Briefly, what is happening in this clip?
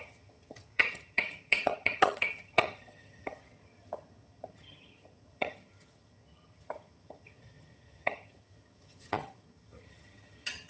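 A utensil clinking and scraping against a glass mixing bowl as sauce is scraped out of it into a pan.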